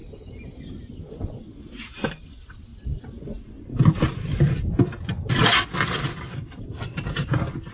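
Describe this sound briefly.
Wet concrete scraping and sliding as a small portable Steele concrete mixer is tipped to pour it into a post hole.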